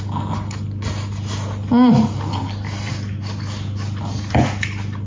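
A woman chewing a mouthful of cooked cabbage and cauliflower, with a short closed-mouth "mmm" of enjoyment about two seconds in, the loudest sound. A single click near the end, over a steady low hum.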